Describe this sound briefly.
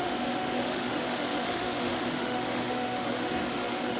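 Steady electric hum of a running fan motor, with a low even tone underneath.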